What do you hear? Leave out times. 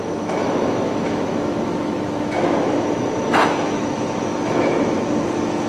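Steady machinery hum from a perforated cable tray roll forming line on test.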